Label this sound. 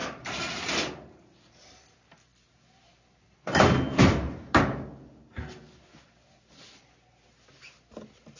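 cordless drill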